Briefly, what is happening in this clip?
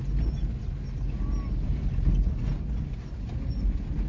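Car driving slowly over a rough, muddy dirt track, heard from inside the cabin: the engine running low under a steady rumble of body and tyres, with scattered small knocks and rattles.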